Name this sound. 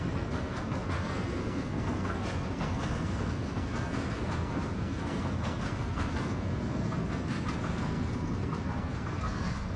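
freight train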